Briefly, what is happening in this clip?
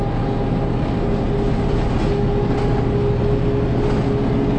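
2009 MAN Lion's City city bus heard from inside the cabin: its diesel engine and four-speed Voith automatic gearbox whine steadily.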